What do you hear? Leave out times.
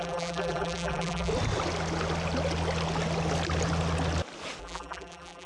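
Shallow creek water running and rushing close by, a steady wash of noise.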